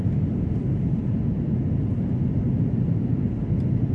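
Steady low rumble of an airliner heard from inside the cabin during the descent to landing: jet engine and airflow noise, even throughout.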